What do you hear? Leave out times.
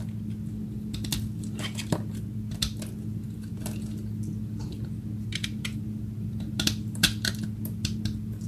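A snap-off utility knife blade cuts and shaves into a bar of translucent red soap, making irregular crisp clicks and crackles in short clusters.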